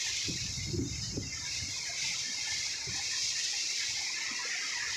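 Typhoon wind and rain: a steady hiss, with gusts buffeting the microphone in the first second or so.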